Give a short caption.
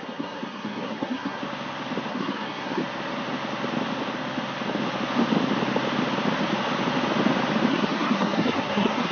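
Cirrus SR20's six-cylinder piston engine and propeller droning steadily in the cabin during the climb.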